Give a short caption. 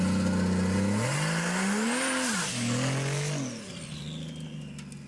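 Turbocharged Vortec 4200 inline-six in a 1962 Fiat 118G accelerating under load.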